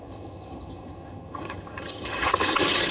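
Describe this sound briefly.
A potted ginger plant being knocked out of its black plastic pot.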